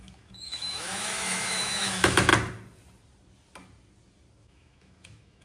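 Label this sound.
drill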